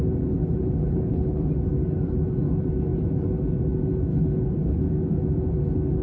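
Airbus A320 cabin noise in flight, heard from inside the cabin: a steady drone of engines and rushing air with a constant hum on top.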